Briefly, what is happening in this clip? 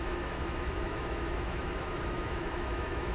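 Axpert-type 3 kVA hybrid inverter running on battery power under load, heard from about three metres away through a closed door: a steady hum with a few held tones over a noisy bed.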